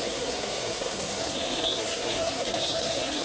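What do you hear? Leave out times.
Small birds chirping in scattered short, quick calls, over a steady low hum.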